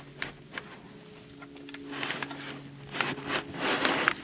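A beagle rooting among feed sacks and hay: scattered light rustles and scratches, turning into denser, louder rustling from about halfway through.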